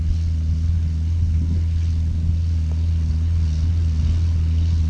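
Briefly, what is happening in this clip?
John Deere 7610 tractor's six-cylinder diesel engine pulling a no-till drill, a steady low drone that grows louder as it approaches.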